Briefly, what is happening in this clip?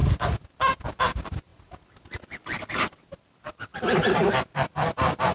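Domestic geese calling with short honks.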